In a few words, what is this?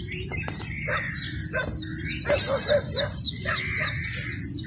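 birds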